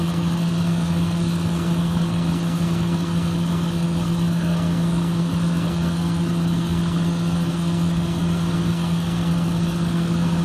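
Excavator engine running at a steady speed close by, a constant low hum that does not rise or fall.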